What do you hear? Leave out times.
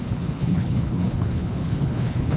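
Steady low hum and rumble from the courtroom microphone feed.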